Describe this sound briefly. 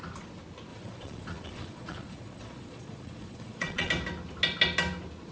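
Metal cookware clattering: a pot and its lid knock together in a quick run of ringing clinks and clanks.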